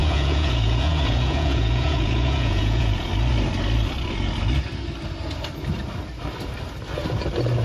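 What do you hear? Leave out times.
Cummins 6BT straight-six diesel in a Mitsubishi L200 pickup, labouring up a steep, axle-twisting climb.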